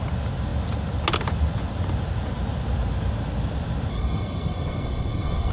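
A click about a second in as a stripped wire is handled into a blue plastic crimp-on butt connector, over a steady low background rumble.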